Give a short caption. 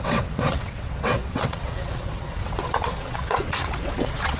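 Irregular clicks, knocks and small sloshes of nipa palm tapping by hand: plastic sap-collecting bottles being handled and a knife worked at the palm stalks, over a thin steady high tone.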